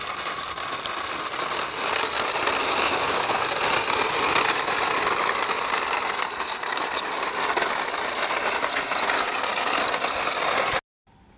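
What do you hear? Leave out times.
Plastic toy articulated buses rolling over a rough concrete path, a continuous loud grinding rattle of plastic wheels and mechanism.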